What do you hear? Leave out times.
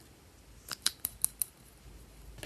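Small plastic glitter-glue bottles and their caps handled close up: groups of sharp plastic clicks and taps.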